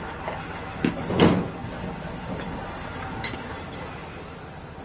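Metal screw lid being twisted off a glass honey jar: a few light clicks, a short loud rasp of the lid turning on the glass threads about one and a half seconds in, then another click.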